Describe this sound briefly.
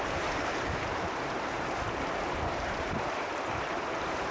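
Steady rush of moving water from the Severn Bore, the tidal bore wave surging up the River Severn.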